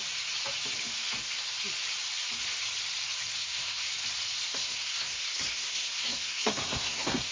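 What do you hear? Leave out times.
Köfte (meatballs) frying in oil in a pan, a steady sizzle.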